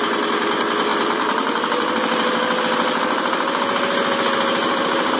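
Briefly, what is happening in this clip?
VST Shakti 130 DI power tiller's single-cylinder diesel engine running with a rapid, steady thudding beat.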